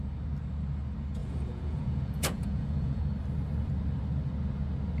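Trane rooftop unit's VFD-driven supply fan running with a steady low drone. Two sharp clicks cut through it, one about two seconds in and a fainter one near the end.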